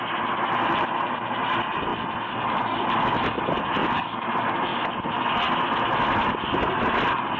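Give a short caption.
Oxy-acetylene torch flame running steadily with a loud rushing hiss while it brazes copper tubing onto a filter drier.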